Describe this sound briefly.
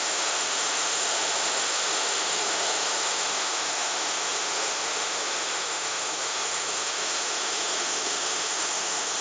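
Wood-Mizer LT40 Wide portable band sawmill cutting steadily through a large sycamore log, one even, unbroken sound with no pauses.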